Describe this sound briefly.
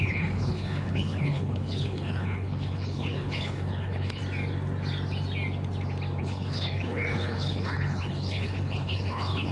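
Birds chirping in many short, repeated calls over a steady low hum.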